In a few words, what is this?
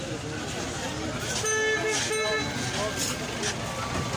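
vehicle horn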